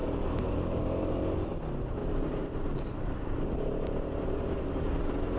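Bajaj Pulsar RS200's single-cylinder engine running under way, over a steady rush of wind on the microphone. The engine note eases off about two seconds in and comes back about four seconds in. There is a brief high chirp about three seconds in.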